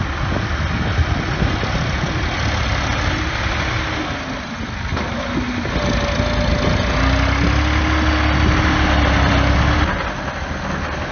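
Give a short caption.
Diesel tractor engines running: a Massey Ferguson 260 pulling a loaded soil trolley and a front-loader tractor working alongside.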